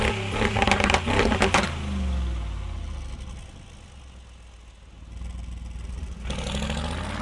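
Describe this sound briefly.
Mercedes-AMG G63's twin-turbo V8 through an aftermarket sports exhaust, blipped and revved hard several times with rising and falling pitch, popping and crackling on the overrun.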